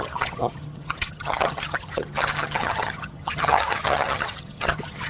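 Water splashing and sloshing in irregular splashes, with a steady low hum starting about half a second in.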